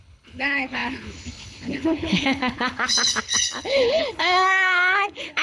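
Voices talking, then a long, wavering, drawn-out voice-like call just before the end.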